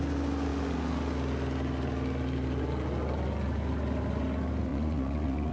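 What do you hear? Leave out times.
Onboard sound of a Raider 26 powerboat's 460 cubic-inch Ford big-block V8 running steadily as a deep drone, with water and wind noise.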